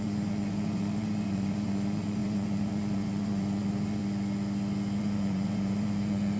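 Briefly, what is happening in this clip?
Desktop computer restarting.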